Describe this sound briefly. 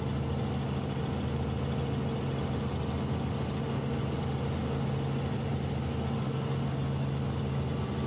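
Light helicopter's engine and rotor noise heard from inside the cabin in flight: a loud, steady low drone with constant hum tones over a rushing noise.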